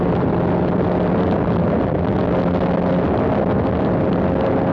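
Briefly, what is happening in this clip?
Twin Mercury OptiMax 300XS two-stroke V6 outboards running hard on a high-speed powerboat run at about 120 km/h, a steady engine drone mixed with the rush of wind and spray.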